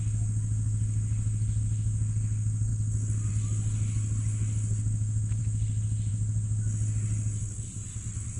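Car engine running at low speed with a steady low hum and rumble, which eases off about seven and a half seconds in as the vehicle slows.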